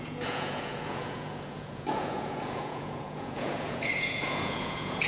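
Badminton rackets striking a shuttlecock in a rally, about four sharp hits roughly a second and a half apart, each echoing in a large hall.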